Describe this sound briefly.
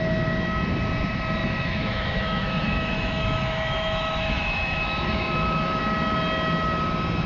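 Steady jet-aircraft whine on an airport apron: several held high tones over a loud low rumble.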